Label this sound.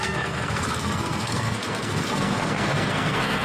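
engine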